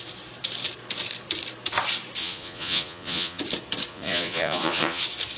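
Crumpled aluminium foil crinkling and crackling as it is handled and pressed flat by hand, a fast, irregular run of sharp crackles.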